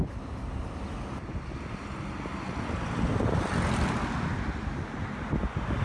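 Road traffic: a car drives past close by, swelling and fading about three and a half seconds in, and another vehicle passes near the end, over wind buffeting the microphone.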